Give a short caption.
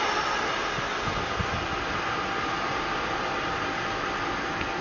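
Container freight train rolling past on the rails, a steady noise of wheels and wagons that slowly grows fainter as the last wagons go by.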